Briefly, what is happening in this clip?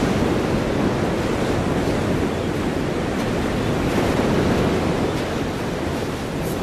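Ocean surf.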